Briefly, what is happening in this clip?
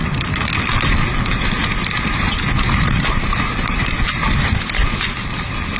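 Mountain bike rolling fast over a dirt forest trail.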